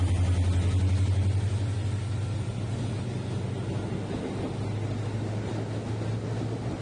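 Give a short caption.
WCAM 3 electric locomotive passing at speed.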